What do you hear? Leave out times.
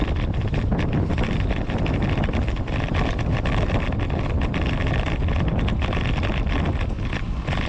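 Wind rushing over the microphone of a bicycle-mounted camera, mixed with a dense, continuous rattle and rumble from a fixed-gear bicycle rolling over brick pavers.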